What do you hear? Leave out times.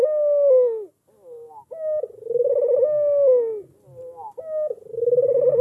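A white (albino) Barbary dove (puter) cooing over and over.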